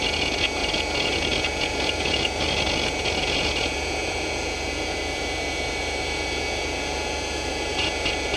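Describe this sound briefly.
Hitachi DK225A-14 2.5-inch two-platter hard drive spinning at 4464 rpm with a steady high whine while its heads seek in rapid ticking chatter under a benchmark.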